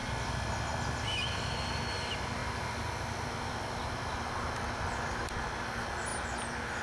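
Steady low outdoor rumble, with a short bird call about a second in, faint high chirps later, and a single click about five seconds in.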